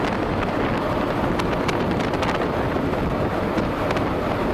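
Suzuki Inazuma 1200 motorcycle riding along the motorway: steady wind rush buffeting the microphone over the inline-four engine's running.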